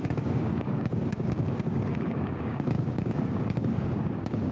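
Kerala temple fireworks (vedikettu) going off in a continuous barrage: a dense, unbroken rumble of explosions with sharp cracks on top, about three a second at irregular intervals.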